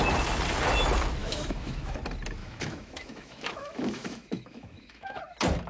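Loud noise at the start dying away over the first two seconds, then a few light knocks and a car door slammed shut near the end.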